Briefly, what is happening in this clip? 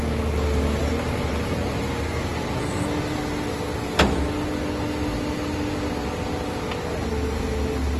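Doosan excavator's diesel engine running under load, its pitch rising and falling as the hydraulics work.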